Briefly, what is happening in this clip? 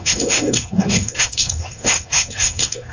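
A raw potato being peeled against a blade.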